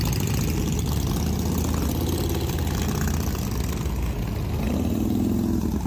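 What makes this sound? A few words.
car engine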